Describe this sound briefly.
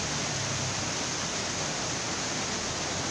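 Torrential rain and floodwater pouring over an overflowing dam spillway: a loud, steady rush of water.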